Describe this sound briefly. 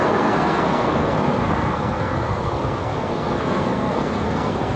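Steady road traffic noise of cars and buses on a busy road, with several vehicles swelling louder as they pass close by.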